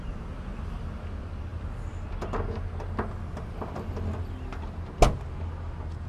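Key working the lock of a Maruti Suzuki Omni van's rear hatch: a few small metallic clicks, then one sharp latch clack about five seconds in as the hatch is released, over a steady low hum.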